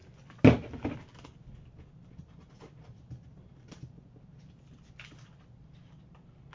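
A PFA film sheet being pulled out of its packaging: a loud, short burst of rustling noise about half a second in, then faint scattered rustles and small clicks of handling.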